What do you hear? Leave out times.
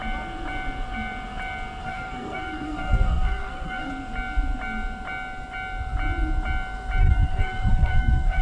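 Japanese railway level-crossing warning bell ringing steadily while the signals flash and the barrier is down.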